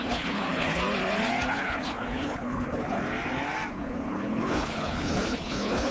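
Turbocharged V8 BMW E30 drifting: the engine revs climb and fall again and again over a steady screech of sliding tyres.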